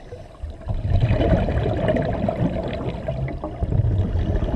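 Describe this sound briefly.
Scuba diver breathing through a regulator underwater, close to the camera.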